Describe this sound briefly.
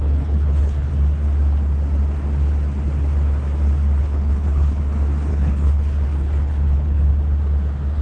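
Fishing boat running at speed on its outboard motor: a steady low rumble of wind buffeting the microphone over the engine and the rush of water along the hull.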